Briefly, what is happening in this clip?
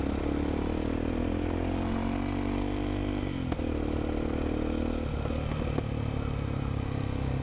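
Honda XR250 Tornado's single-cylinder four-stroke engine breathing through a BelParts Classic aftermarket exhaust, ridden through the gears. The exhaust note climbs steadily in pitch and drops back at each of several gear changes.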